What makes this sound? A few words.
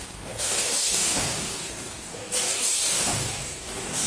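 packing machine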